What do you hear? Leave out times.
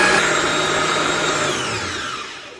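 Kenwood Chef XL Elite stand mixer beating cake batter.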